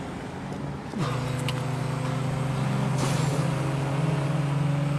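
Road traffic noise, then, from about a second in, a car engine's steady hum heard inside the cabin.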